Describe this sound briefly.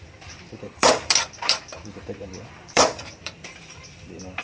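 A hand hammer strikes a steel punch held in tongs, stamping decorative marks into a steel axe head on an anvil.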